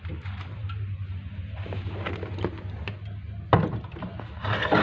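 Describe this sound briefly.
Drink cans and cartons being put into a refrigerator door shelf.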